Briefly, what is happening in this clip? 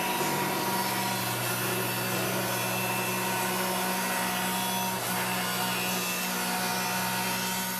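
HH-CNC-85-4TA four-spindle CNC linear profiling machine running: steady motor hum under a loud, even hiss of its cutterheads working wood.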